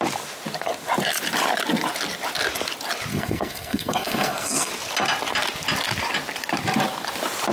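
A dog eating pieces of raw yellowtail off a wooden cutting board, with irregular wet smacking and clicking of its mouth and jaws and one sharper click about five seconds in.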